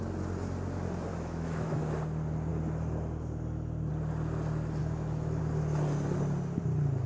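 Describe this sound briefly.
Small waves washing on a Lake Michigan beach, with wind on the microphone.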